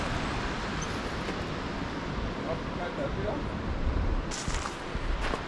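Steady rushing of water cascading down a rocky hillside. A low rumble of wind on the microphone swells about three and a half seconds in, and a few short clicks come near the end.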